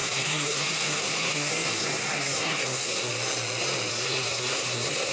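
Super stock pulling tractor's engine running flat out under load on the pull, its pitch wavering slightly up and down.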